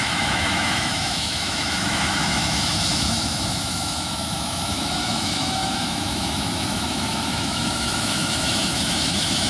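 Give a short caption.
Eurocopter EC135 police helicopter starting up on the ground. Its turbine engines whine at a pitch that climbs steadily, and the main rotor spins up, the whole sound growing gradually louder.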